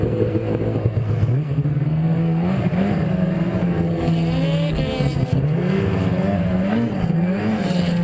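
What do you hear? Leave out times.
Arctic Cat ZR 600 snowmobile's two-stroke engine under way, its pitch rising and falling over and over as the throttle is worked.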